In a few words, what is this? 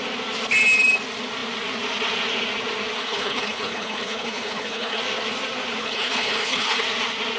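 bee swarm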